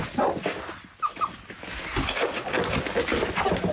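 Chickens at a feeder making soft clucks and a couple of short high chirps about a second in, with scattered pecking and scuffling noises.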